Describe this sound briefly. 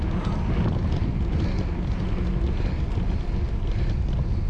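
Steady wind rumble buffeting the microphone of a camera moving along a paved path, with a few light clicks and rattles scattered through it.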